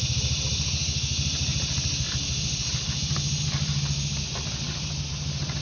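A steady high-pitched hiss with a low hum beneath it, and a few faint soft ticks.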